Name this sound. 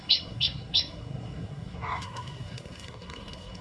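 bird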